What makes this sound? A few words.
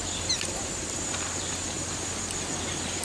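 animal call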